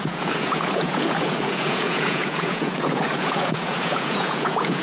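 Kayak paddling on a river: light splashes and water drops off the paddle over a steady wash of water and wind. There are two sharper plops, one just after the start and a louder one about three-quarters of the way through.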